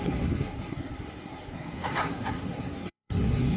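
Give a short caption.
City street traffic: engines of passing vehicles running.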